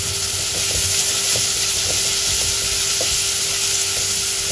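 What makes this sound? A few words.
frying onions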